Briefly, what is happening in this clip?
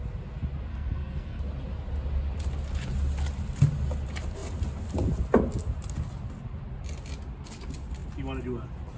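Unpacking a cardboard box: cut plastic packing straps pulled away and cardboard flaps opened, with scattered sharp clicks and knocks over a steady low rumble.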